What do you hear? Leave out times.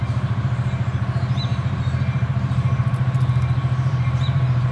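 EMD GP15-1 diesel locomotive running, a steady low engine drone with a rapid firing pulse and a faint whine, growing gradually louder as it approaches.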